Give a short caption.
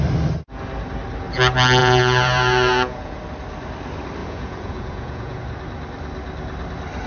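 Scania V8 truck engines on open exhaust pipes running loud as the trucks pull away, the pitch rising and falling as they rev.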